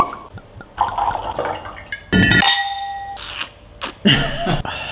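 A quick run of wine sounds: a low thump at the start, wine splashing and glugging as it is poured, and wine glasses clinking about two and a half seconds in, ringing on for about a second afterwards.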